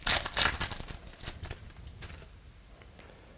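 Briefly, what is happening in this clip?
Foil trading-card pack being torn open by hand.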